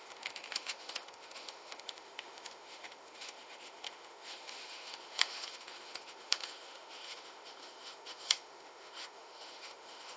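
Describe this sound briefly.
Double-sided origami paper being folded and creased by hand: soft rustling with frequent small crackles and sharp clicks as the folds are pressed flat.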